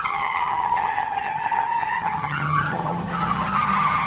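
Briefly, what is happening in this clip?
American muscle car drifting, its tyres screeching in three long squeals over the engine's low rumble.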